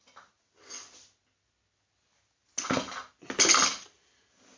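Steel-rimmed tractor wheels and metal parts being handled: a couple of soft knocks early, then two loud bursts of metallic clattering and knocking about three seconds in.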